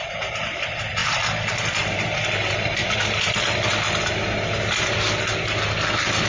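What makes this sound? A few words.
lamp parts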